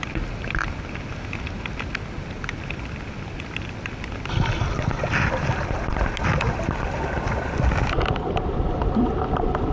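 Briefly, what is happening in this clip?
Storm water trickling and gurgling through a collapsed storm drain pipe.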